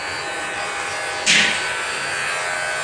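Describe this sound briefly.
Electric pet hair clippers switch on and run with a steady buzz while trimming a puppy's poodle coat.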